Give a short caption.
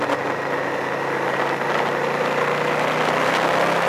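Vehicle engine running on the road with wind rushing over the microphone.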